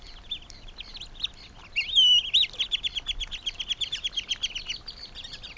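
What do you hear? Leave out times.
Birds calling: long runs of rapid chattering notes broken by a few high, sliding whistles.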